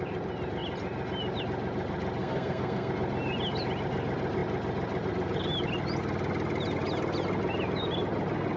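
Tractor engine running steadily, with birds chirping over it.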